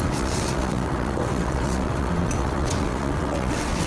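Two light clicks about two seconds apart as small metal parts of a disassembled RC hydraulic valve are set down on paper over a wooden floor, with a steady low hum underneath.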